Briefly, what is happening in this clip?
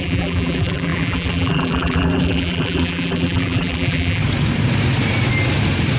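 Traffic noise heard from a motorcycle in slow city traffic: a steady low rumble of engines and road.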